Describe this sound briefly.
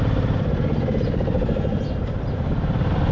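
Motorcycle engine running at low road speed with a fast, steady pulsing beat.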